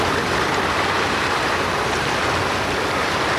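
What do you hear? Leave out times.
Steady wind noise and river water, with a low steady engine hum from a passing motorboat underneath.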